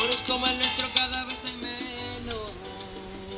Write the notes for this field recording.
A soundwalk around one of Necocli's beaches. The record was taken during the month of December 2014 on a trip around the Urabá region, Colombia.